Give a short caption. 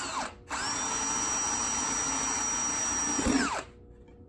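Cordless drill with a 1/8-inch bit drilling through the thin tin of an empty sardine can.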